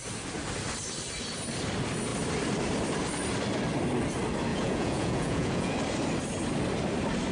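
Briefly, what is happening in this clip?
Freight cars of a long train rolling past close by.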